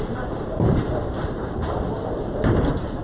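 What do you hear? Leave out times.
Bowling alley noise.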